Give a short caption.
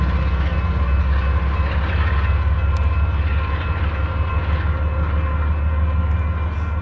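Diesel locomotives of a loaded Union Pacific coal train running as they approach, a steady low engine rumble with a few faint steady tones above it.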